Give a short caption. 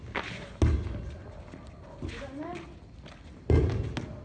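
An inflatable air volleyball being struck by hands during a rally.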